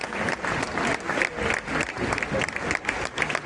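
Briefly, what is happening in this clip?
Large theatre audience applauding: dense, steady clapping of many hands at a curtain call.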